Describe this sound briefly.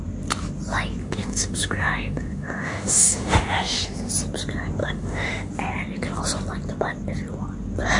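A boy whispering close to the microphone in short breathy phrases with pauses.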